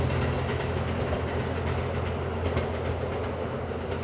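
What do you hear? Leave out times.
JR West Series 87 Twilight Express Mizukaze diesel-electric train passing close by, with a steady low engine drone and wheels clacking over the rail joints.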